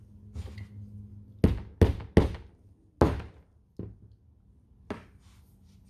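Rubber mallet knocking a white PVC tee spacer onto the corner of a fabric-wrapped PVC pipe frame, six knocks in all, the first four the loudest. The spacer is a very tight fit because of the added layer of fabric.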